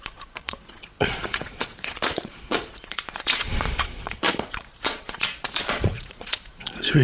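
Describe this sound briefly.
Wet mouth sounds right at the microphone: licking and sucking on a lollipop, with sharp smacks and clicks of lips and tongue.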